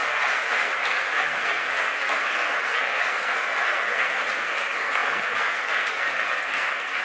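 Audience applauding: steady, dense clapping from a large crowd that begins to die away near the end.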